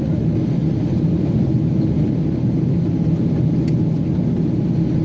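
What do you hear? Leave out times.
Steady cabin noise of a jet airliner in flight: a loud, low rush of engines and airflow.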